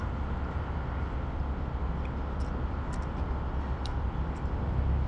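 Steady low rumble of road traffic on a wide street, growing a little louder near the end, with a few faint clicks.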